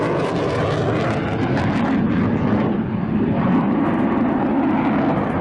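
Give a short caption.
Saab JAS 39C Gripen fighter's single Volvo RM12 afterburning turbofan, loud and steady jet noise as it flies a display manoeuvre with the afterburner lit.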